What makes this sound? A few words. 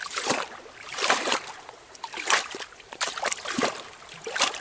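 lake waves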